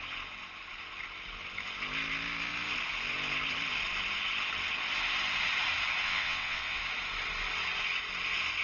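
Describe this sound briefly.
BMW G450X's single-cylinder four-stroke engine running under way.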